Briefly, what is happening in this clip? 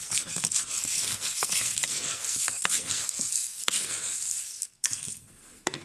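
Dry seed feed being scooped and handled in a plastic bowl, with plastic crinkling.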